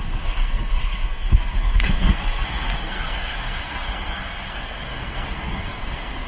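Surf washing up on the shore, with wind rumbling on the microphone; a couple of short sharp knocks about one and a half seconds in.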